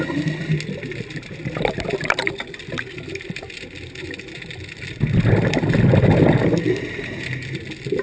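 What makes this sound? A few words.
scuba bubbles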